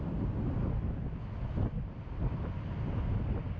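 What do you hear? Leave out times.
Typhoon wind buffeting the microphone: a loud, heavy rumble that swells in gusts.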